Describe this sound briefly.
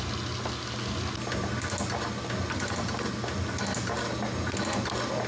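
South Bend metal shaper running, its cutting tool taking strokes across an aluminum casting: a steady motor and drive hum with scattered sharp clicks.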